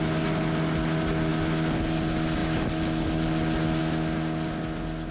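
Outboard motor of a small fishing boat running at a steady cruising speed, with rushing water and wind beneath it; the motor's sound eases off in the last second or so.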